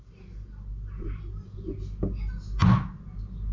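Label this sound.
kitchen utensils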